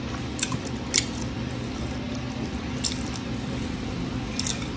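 Wet, squishy eating sounds: a few soft smacks and clicks from chewing and from gloved fingers pulling apart sticky adobo pork belly and rice. They sit over a steady low background hum.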